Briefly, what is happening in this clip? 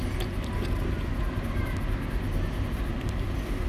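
Domestic cat purring while being stroked: a steady low rumble right at the microphone.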